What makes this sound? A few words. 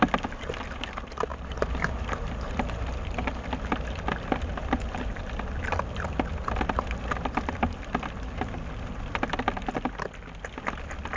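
fox eating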